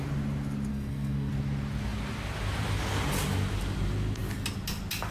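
Yamaha Force 1's two-stroke single-cylinder engine idling steadily through its stock muffler. Near the end come several sharp metallic clicks and knocks.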